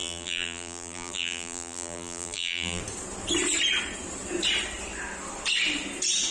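Budgerigars chirping and squawking: a string of short, sharp calls about once or twice a second, opening with a brief warbled call.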